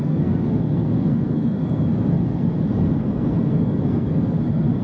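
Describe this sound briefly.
Cabin noise inside an Airbus A330-200 climbing out after takeoff: the steady low roar of its General Electric CF6 turbofans and the rushing air, with a faint steady high whine.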